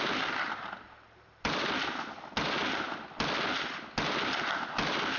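Smith & Wesson Model 500 revolver, chambered in .500 S&W Magnum, fired six times in quick succession, about a second apart. Each very loud report is followed by a long, rolling echo.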